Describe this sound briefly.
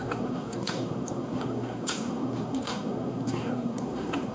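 A person eating baked turkey neck by hand: chewing and picking the meat off the bone. There are about seven short sharp clicks and smacks over a faint steady hum.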